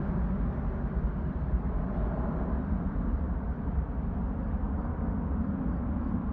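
Jet engine noise from a twin-engine widebody airliner climbing away just after takeoff. The noise is loud, steady and mostly low, with a hiss above it that thins slightly as the plane moves off.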